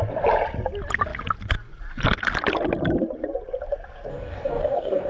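Muffled gurgling and bubbling of pool water heard with the microphone submerged, with a sharp knock about two seconds in.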